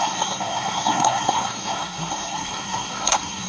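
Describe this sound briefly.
Steady background hiss with a faint low hum, the noise of an open microphone on a video call, broken by a few short clicks.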